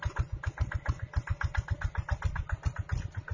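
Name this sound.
tractor engine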